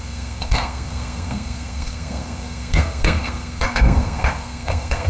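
Torque wrench clicking on the rocker shaft nuts of an AeroVee engine as they are tightened to 14 pound-feet: one sharp metallic click about half a second in, then a run of about five ticks from about two and a half seconds in.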